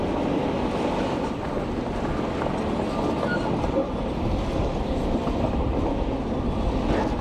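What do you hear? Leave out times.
Crawler bulldozer's diesel engine running steadily under load, with the clank and rattle of its steel tracks as the blade pushes rock and gravel.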